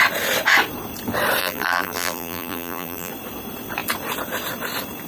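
A few short, breathy puffs of air blown out through pursed lips, a reaction to the heat of 2x spicy ramen. Then quiet, with faint mouth clicks from chewing near the end.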